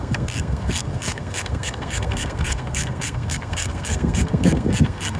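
Hand ratchet clicking rapidly, about five clicks a second, as it is worked back and forth on a bolt of a BMW N54 oil filter housing.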